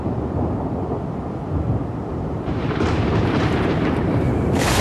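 Thunder: a low rolling rumble that builds in loudness and breaks into a sharp crack near the end.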